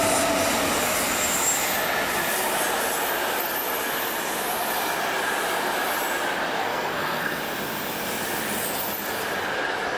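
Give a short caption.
Passenger train coaches rolling past on the rails.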